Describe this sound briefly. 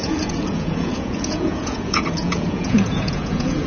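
Light, irregular metallic clinks and taps of fingers and a metal ring against a small aluminium pot, with faint water swishing, as raw chicken pieces are washed by hand in the water.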